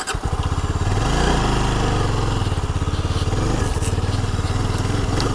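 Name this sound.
motorcycle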